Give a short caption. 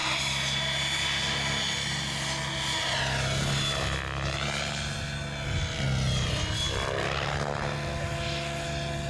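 Radio-controlled model helicopter flying hard 3D freestyle manoeuvres: a steady rotor and drive whine that shifts up and down in pitch, with loud rushing swells of blade noise several times as the rotor is loaded.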